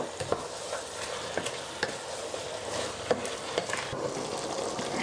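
Chicken, onion and tomato masala sizzling in a pot while a wooden spatula stirs it, with frequent irregular scrapes and knocks of the spatula against the pot.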